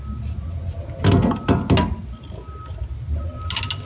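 Metal tools clanking under the car, three sharp knocks a little over a second in, then a quick run of hand-ratchet clicks near the end as the ratchet on the flange puller is worked.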